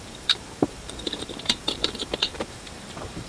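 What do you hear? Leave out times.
Swing-top beer bottles being closed: ceramic stoppers snapped down on their wire bails and glass bottles knocking, heard as scattered sharp clicks and clacks.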